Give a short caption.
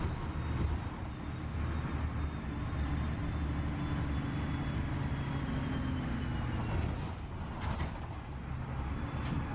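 Cabin sound of a 2002 Gillig Advantage transit bus under way: its Cummins ISC inline-six diesel engine and Voith automatic transmission running, the engine note shifting as the bus changes speed.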